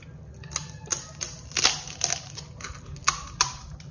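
Crisp, hollow pani puri shells crunching: a run of about ten sharp, irregular cracks starting about half a second in.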